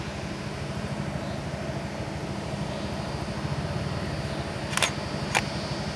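Steady low outdoor rumble with a faint hum. A little after four and a half seconds in come two sharp clicks about half a second apart.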